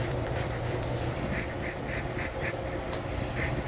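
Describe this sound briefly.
Pencil scratching on paper in sketching strokes.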